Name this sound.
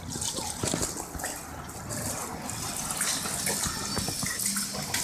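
dog with hose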